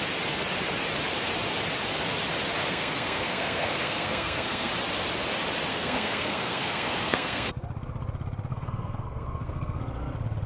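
Rushing water of a rocky waterfall, a steady loud hiss. About eight seconds in it cuts off abruptly to a motorcycle engine running on the road, a rapid low throb.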